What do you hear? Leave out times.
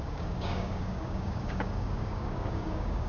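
A car door being opened.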